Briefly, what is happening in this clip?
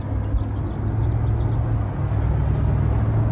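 Road traffic on a street below.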